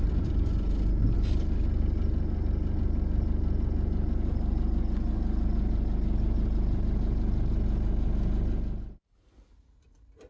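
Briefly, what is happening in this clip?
Camper van engine idling steadily.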